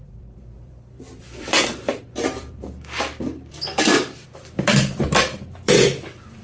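Sharp knocks and clacks of things being set down on a steel ammo can and its lid being handled, starting about one and a half seconds in; the loudest clack comes about five and a half seconds in, as the lid and latch are worked.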